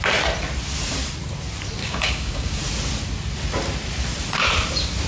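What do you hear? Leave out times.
Asian elephant chewing fodder.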